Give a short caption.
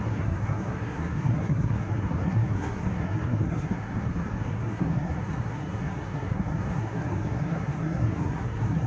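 Steady low road and engine noise inside a car's cabin while it cruises on a highway.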